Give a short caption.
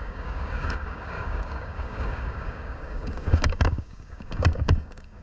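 Wind buffeting the microphone over a steady low rumble.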